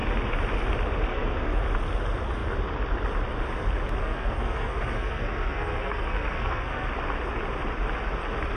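Steady rushing hiss of a pond's spray fountain, with a low, uneven rumble of wind on the microphone.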